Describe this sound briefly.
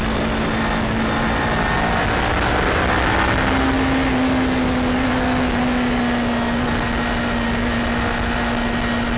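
Kawasaki Ninja 400 parallel-twin engine running hard at road speed, heard from the rider's seat with wind rushing over the microphone.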